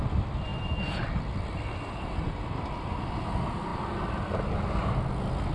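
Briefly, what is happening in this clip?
Steady rushing wind noise on the microphone and tyre roar from a bicycle ridden fast through city traffic, with car and motorbike engines running close by.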